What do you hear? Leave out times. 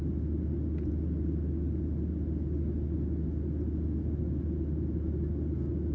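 Steady low rumble of a Boeing 737-700's CFM56-7B turbofan engines and the rushing air, heard from inside the passenger cabin while climbing after takeoff.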